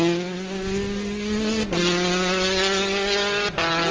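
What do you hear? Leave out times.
Rally cars at racing speed.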